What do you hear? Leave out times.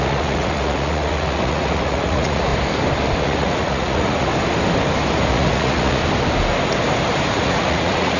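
Steady wind and surf from a rough, whitecapped sea, with wind buffeting the microphone.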